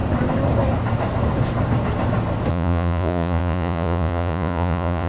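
Tobu Railway electric commuter train running along the line, heard from the front cab: a steady rolling rumble with a low hum.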